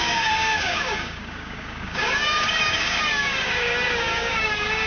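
Electric winch on a Land Rover Defender 110 winding in under load to drag a fallen tree off the track. Its motor whine rises, falls away sharply about a second in, rises again, then settles at a lower, slightly wavering pitch as the load takes hold.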